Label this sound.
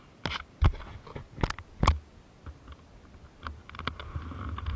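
knocks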